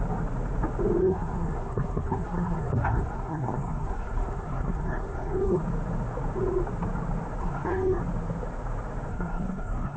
Bonaforth, Grabeland, Deutschland - BonaforthFence160718
2 piezo discs attached on wires of a fence. Blades of grass moved by the wind touching the wires, vibrations and something which sounds like the call of an animal. Recorded on a SoundDevices 702 with the use of HOSA MIT-129 transformers. #WLD2016
Hann. Münden, Germany